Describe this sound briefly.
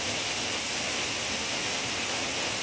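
Waterfall crashing into its plunge pool and white water cascading over boulders: a steady, dense rush of falling water.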